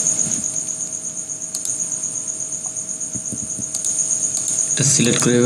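A few sharp computer mouse and keyboard clicks over a faint, steady, high-pitched pulsing whine. A man's voice starts speaking again near the end.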